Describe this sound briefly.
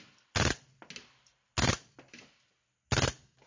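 Gunshots: a long string of single sharp shots and quick pairs at uneven gaps.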